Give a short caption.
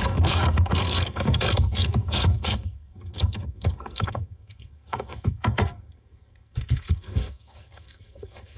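A ratchet clicks as it turns a long socket extension with a 15 mm deep-well socket, working the hydro-boost mounting nuts loose under the dash. The clicking comes in runs.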